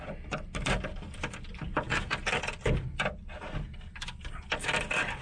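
A thin metal tool scratching and prodding at the rusted-through sheet steel of a VAZ 2106's front fender. From about half a second in there is an irregular run of sharp scrapes and clicks, thickest near the middle and again near the end.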